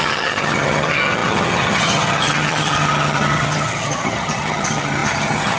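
A steady low motor hum, like an engine running, that fades out about three and a half seconds in, with a few brief higher-pitched sounds over it.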